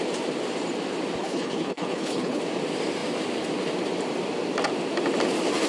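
Steady cabin noise of an Airbus A320-200 on short final approach: engines and airflow over the airframe make an even noise, with one sharp knock about four and a half seconds in.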